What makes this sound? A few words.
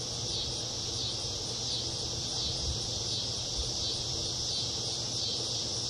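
insects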